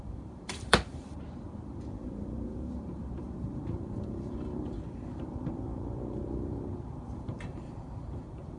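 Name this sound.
bow shot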